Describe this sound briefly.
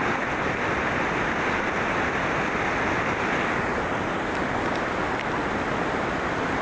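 Whitewater river rapids rushing steadily over rock ledges.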